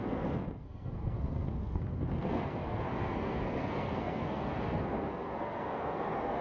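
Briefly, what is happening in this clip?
Airflow in flight rushing over a pole-mounted GoPro's microphone: a loud, steady wind noise.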